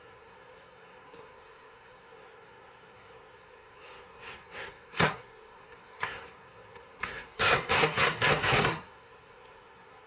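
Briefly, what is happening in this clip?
Cordless driver driving a screw through the back of a base cabinet into a wall stud.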